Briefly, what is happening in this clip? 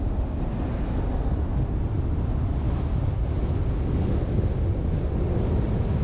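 Steady road and wind noise from a moving car, mostly a low rumble.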